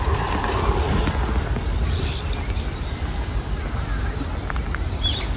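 Birds chirping, with short high calls scattered through and a sharper one near the end, over a steady low rumble on the microphone.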